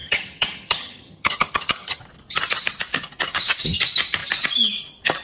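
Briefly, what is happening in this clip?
Shell of a cooked brown crab being tapped with a small metal tool to crack it.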